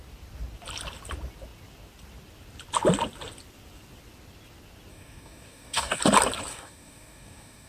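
Objects tossed from the shore splashing into a lake, two clear splashes, the second one louder, with a fainter one before them.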